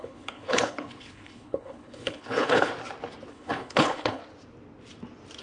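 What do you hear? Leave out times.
Old valve cover gasket being picked and pried out of a VW VR6 valve cover's groove.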